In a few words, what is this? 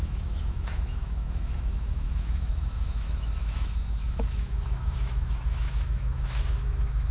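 motorcycle engine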